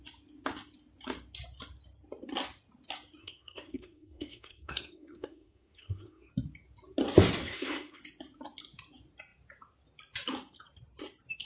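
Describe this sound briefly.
A person eating pizzutella table grapes: soft, wet chewing and mouth sounds with many small clicks throughout.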